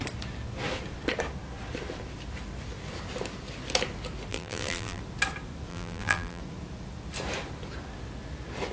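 Scattered light taps, scrapes and rubbing as a wooden board is handled against a knife blade and a pencil marks along it. Near the end a steady faint hum comes in.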